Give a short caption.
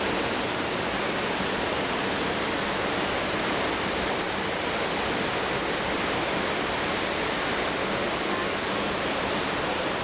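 Waterfall pouring down over rocks.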